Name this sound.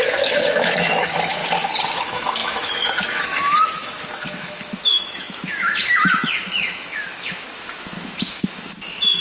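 birds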